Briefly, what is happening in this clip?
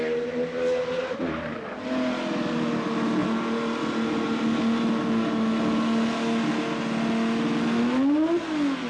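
Formula One racing car engine revving through the gears.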